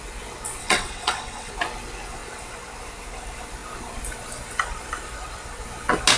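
Small, faint metallic clicks and ticks of a steel blade being worked under the edge of a watch movement's bridge, with two sharper clicks about half a second in and near the end.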